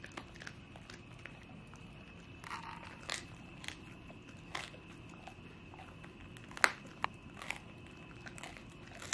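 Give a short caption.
A Shar-Pei and a Welsh Corgi chewing homemade dog treats up close.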